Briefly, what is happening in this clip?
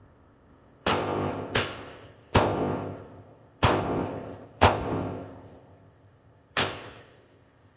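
Gunshots echoing through an indoor shooting range, fired from other lanes: about eleven sharp reports at irregular intervals, a few in quick pairs, each ringing off in a long echo.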